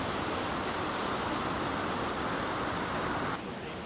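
Loud steady rush of whitewater pouring down a steep river drop. About three and a half seconds in it gives way to a softer, duller rush of flowing river water.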